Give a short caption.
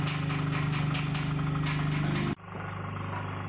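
Electric vibrating flour sieve machine running: a steady motor hum with bursts of quick rattling ticks.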